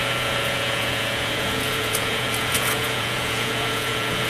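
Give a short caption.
Steady low mechanical hum of room machinery, with a few faint knocks of a knife against a plastic cutting board.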